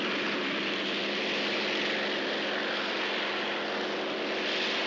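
T-28 fighter-bomber's radial engine and propeller running steadily at high power as the plane rolls along the runway.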